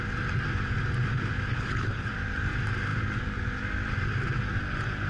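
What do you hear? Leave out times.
Engine of a small off-road vehicle running steadily at trail-cruising speed on packed snow, a deep rumble with a constant higher whine, with wind buffeting the microphone.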